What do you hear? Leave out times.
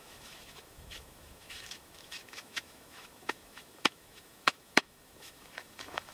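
Work gloves being pulled onto the hands: soft rustling and scuffing of the glove material.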